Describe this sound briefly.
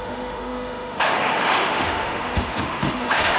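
Cable tray roll forming machine running at its hydraulic punching station: a steady hum with scattered metallic clicks.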